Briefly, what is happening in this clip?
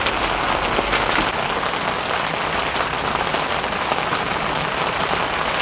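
Heavy rain drumming steadily on the tent fabric, heard from inside the tent, with a few brief clicks.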